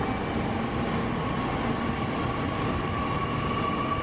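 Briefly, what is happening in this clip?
JR Kyushu 813 series electric multiple unit pulling away from the platform.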